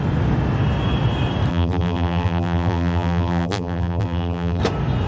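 Steady low background rumble, with two sharp clicks about a second apart near the middle: a knife striking the cutting board while scoring chicken drumsticks.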